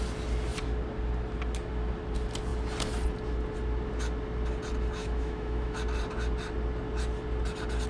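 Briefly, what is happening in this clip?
Paper and cardboard rustling and sliding as a large photo in its sleeve is handled.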